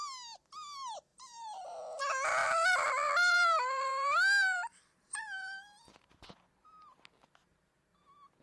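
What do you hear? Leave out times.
A white pup giving short, bending yips.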